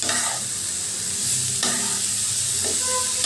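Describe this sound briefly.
Shredded cabbage sizzling in oil in a frying pan, stirred with a wooden spatula.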